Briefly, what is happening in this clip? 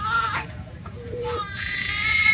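Newborn baby girl with a cleft palate crying.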